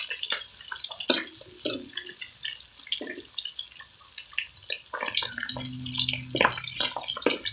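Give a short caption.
Thinly sliced beef sirloin frying in oil in a metal wok, sizzling with a steady spitting crackle and many small irregular pops.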